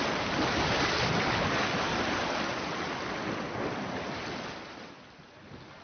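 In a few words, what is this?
ocean waves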